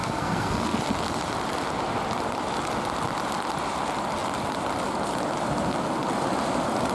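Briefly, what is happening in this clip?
Steady jet noise from an Airbus A380's four engines on the wet runway, mixed with storm wind buffeting the microphone.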